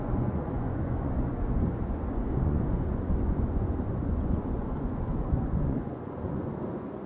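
Jet engines of a departing Ryanair Boeing 737 climbing away after takeoff: a steady, distant rumble that eases slightly near the end.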